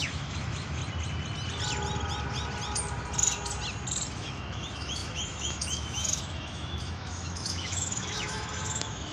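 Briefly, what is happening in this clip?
Rose-ringed parakeets calling in a tree: shrill, harsh screeches, often in quick runs of three or four, mixed with other chirps, over a steady low rumble.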